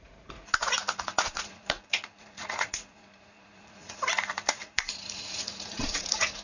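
Plastic measuring scoop clicking and scraping inside plastic supplement tubs and tapping on the rim as powder is scooped out, in quick clattery runs, followed near the end by a soft hiss as powder is tipped into a cup.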